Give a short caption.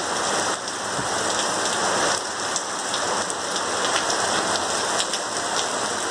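Heavy thunderstorm downpour: a steady, dense hiss of rain pouring onto wet pavement and rooftops.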